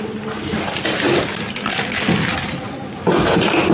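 Plastic packaging bags rustling and crinkling as they are handled, faint at first and louder about three seconds in.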